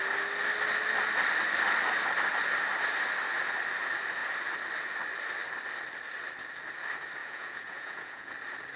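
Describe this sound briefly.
Wind rushing over a motorcycle-mounted camera at road speed.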